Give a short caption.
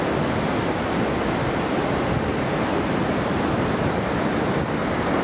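Ocean surf: waves breaking and washing on the shore in a steady rush.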